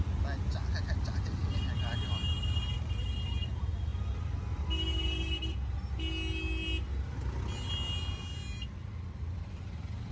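Auto-rickshaw engine running under steady traffic rumble in the open cabin, with vehicle horns honking about six times in short blasts, the loudest near the middle.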